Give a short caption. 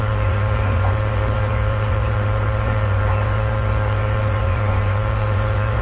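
Steady low electrical hum, mains hum carried on the recording, holding at an even level.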